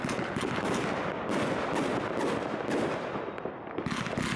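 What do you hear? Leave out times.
Fireworks cakes firing in rapid succession: a near-continuous barrage of launches and aerial bangs, dozens of reports following close on one another.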